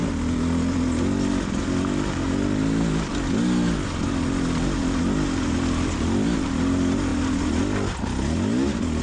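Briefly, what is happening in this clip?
Beta 300RR two-stroke single-cylinder enduro motorcycle engine under way at low speed, the throttle opened and closed again and again so the pitch rises and falls in short surges.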